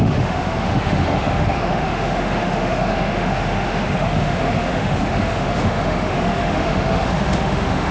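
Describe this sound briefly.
River cruise ship passing close by with its engines running.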